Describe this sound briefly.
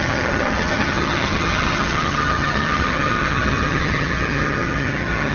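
Ominous film-score drone: a steady low rumble under faint sustained high tones, with no beat.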